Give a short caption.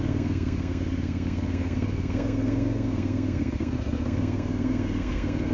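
Motorcycle engine running steadily on the climb.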